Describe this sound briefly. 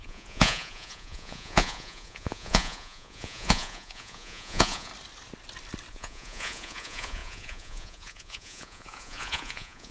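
Hatchet chopping a dry branch into firewood.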